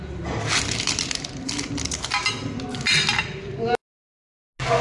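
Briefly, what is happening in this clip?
Wrapped chocolate bars handled over a stainless steel plate: plastic wrappers crinkling, with light clicks and taps.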